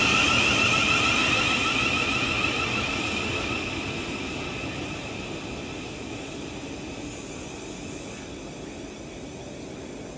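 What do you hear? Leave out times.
Class 707 electric multiple unit moving slowly past.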